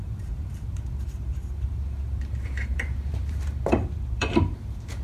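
Light metal clicks and clinks of a tap and T-handle tap wrench being fitted together and set into a drilled hole in a metal block held in a vise, with two sharper clinks a little after three and a half seconds in.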